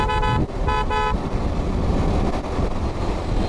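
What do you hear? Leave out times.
Motorcycle engine and road noise while riding steadily along a highway.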